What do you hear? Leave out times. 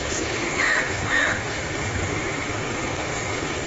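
Crow cawing.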